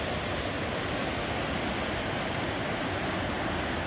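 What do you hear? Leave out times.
Whitewater river rapids rushing: a steady, dense wash of water noise that holds even throughout.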